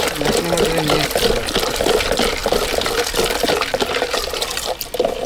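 Liquid pouring and sloshing, with a dense run of quick clicks and knocks from utensils and containers being handled at a street-food stall.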